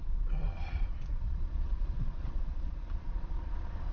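Steady low rumble of a car running, heard from inside the cabin, with no sudden events.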